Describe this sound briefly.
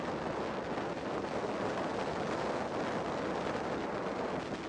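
Steady wind rush on the microphone of a Suzuki SV650 motorcycle riding along, its engine running under the wind noise.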